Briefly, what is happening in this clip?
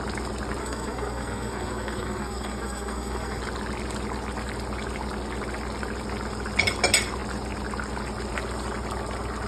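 Beef rendang curry bubbling steadily in an uncovered wok, the sauce being simmered down to thicken. A few brief knocks sound over it.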